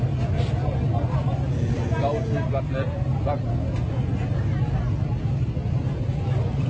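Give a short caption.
Steady low rumble of a running vehicle engine, with scattered voices of people in the street.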